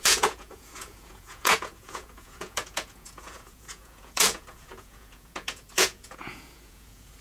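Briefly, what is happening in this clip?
Plastic snap-fit clips of an LG W2261V monitor's front bezel popping loose as it is prised off by hand.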